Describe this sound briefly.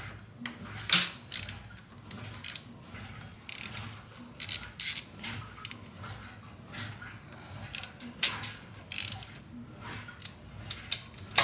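Ratchet wrench clicking in irregular runs and metal clinking as 10 mm bolts on a motorcycle's front sprocket retaining plate are worked loose, with a few louder metallic clanks.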